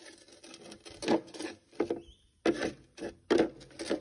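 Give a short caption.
Aluminium beer can rolled back and forth over liquid nitrogen in a plastic tray: repeated short bursts of rolling and scraping.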